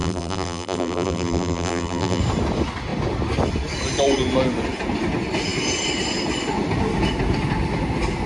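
Northern multiple-unit passenger train running past, a steady rumble of wheels on rail, with brief high-pitched wheel squeal twice around the middle.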